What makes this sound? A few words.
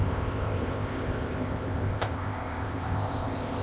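traffic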